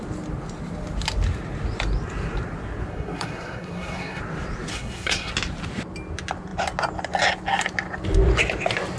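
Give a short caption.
Small metal parts and hand tools being handled: scattered sharp metallic clicks and clinks, with dull low bumps in between, as the oil filter cover comes off the engine and the filter is pulled out with pliers.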